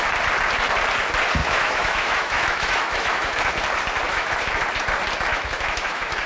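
Audience applauding: many hands clapping together, steady and full, easing off slightly near the end.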